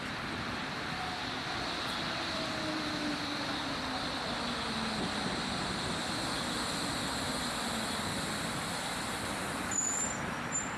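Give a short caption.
Berlin S-Bahn Class 480 electric train braking as it arrives at a platform: its traction motors whine in two tones that fall steadily in pitch as it slows, over the rumble of the wheels on the rails.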